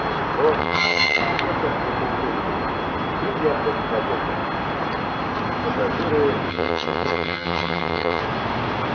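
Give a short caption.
Lastochka ES2G electric train sounding its horn.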